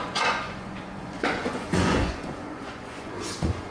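Metal clunks and knocks as a stainless steel stand-mixer bowl is unlatched and lifted off the mixer, then set down on the countertop. There are five separate knocks, the loudest about two seconds in.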